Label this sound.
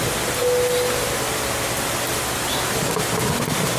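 knocking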